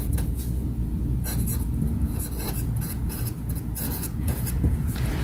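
Felt-tip pen writing on paper, faint, in short irregular strokes.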